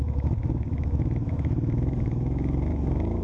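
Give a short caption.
ATV engine running under the camera, a dense low rumble at steady throttle.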